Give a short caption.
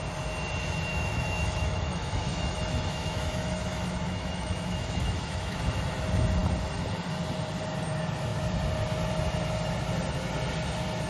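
Embraer 170 jet airliner on the apron during pushback, giving a steady high whine over a low rumble.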